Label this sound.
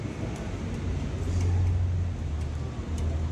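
takoyaki picks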